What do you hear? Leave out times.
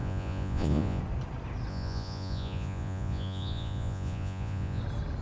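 Outdoor background.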